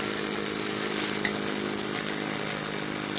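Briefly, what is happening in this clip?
Lutz Hielscher miniature live steam engine running steadily, driving its dynamo and trip hammers through belts and reduction gearing: a continuous hiss and whir over a steady hum.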